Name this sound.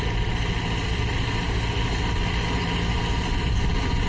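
tractor engine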